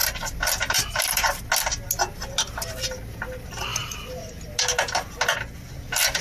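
Hand ratchet clicking in quick runs as a bracket bolt is tightened, with a pause in the middle before more short runs of clicks.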